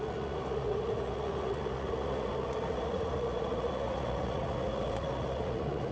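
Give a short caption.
Inside a 2016 Gillig BRT bus powered by a Cummins Westport natural-gas engine through an Allison B400R transmission, underway on the highway: a steady low drone under a whine that rises and falls as the speed changes.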